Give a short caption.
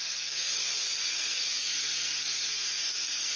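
Angle grinder with an abrasive disc cutting steel.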